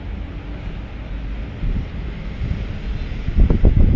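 Wind buffeting the microphone as a low, uneven rumble, gusting louder near the end.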